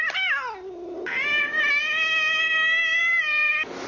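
White cat yowling: a short call falling in pitch, then one long, drawn-out, steady yowl of about two and a half seconds, breaking into a hiss near the end.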